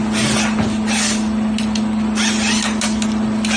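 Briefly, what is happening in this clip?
Wire-bending jig at work on steel wire fed from a coil: a steady machine hum under repeated short hisses and a couple of sharp metallic clicks.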